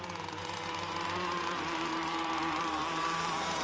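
Twin electric motors of a 6S RC racing boat whining as it runs at speed, the pitch wavering slightly up and down with throttle and turns.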